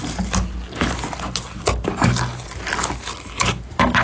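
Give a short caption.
Hands squishing and mixing slime with foam beads and plastic sprinkles: a sticky crackling with frequent small clicks and pops.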